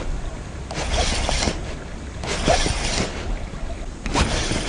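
Spinning reel cranked in three short bursts of a few turns each, with pauses of about a second between: a step-style jig retrieve.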